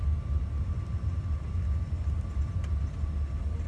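Cabin noise of a strut-braced high-wing light aircraft rolling along the runway after landing: a steady deep engine and propeller drone, with a thin steady whine above it.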